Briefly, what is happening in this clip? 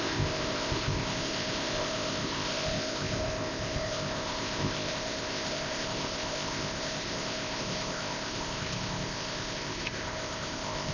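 Paddlewheel pond aerators running, their paddles churning the water into a steady splashing over a constant motor hum.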